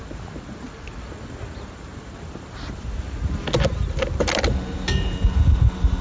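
Ignition key of a 2012 Can-Am Outlander 1000 XT ATV jingling and clicking as it is turned, a few sharp clicks about three and a half seconds in, followed by a faint steady high whine as the quad's electrics switch on.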